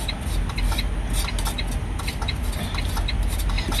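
Rapid, steady clicking from the broken-down semi truck, several clicks a second, over a low steady hum.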